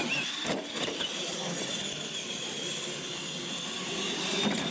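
R/C monster trucks accelerating away and running down the track, their electric motors and gearboxes whining steadily over tyre noise on concrete. The sound starts abruptly as the trucks launch.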